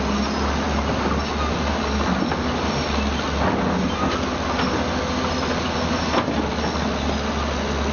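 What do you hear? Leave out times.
SHANTUI SD13 crawler bulldozer pushing stone and dirt: a steady low diesel engine drone under load, with rattling steel tracks and occasional sharp clanks of rock against the blade.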